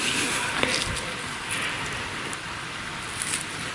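Gloved hands rummaging through loose soil, dry grass and small stones: faint rustling with scattered small clicks and scrapes.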